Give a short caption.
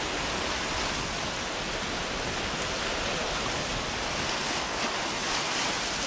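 Surf and breaking waves rushing steadily in rough water, with wind buffeting the microphone.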